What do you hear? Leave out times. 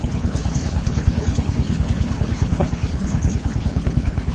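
A small engine running steadily: an even, rapid low throb that does not change in speed.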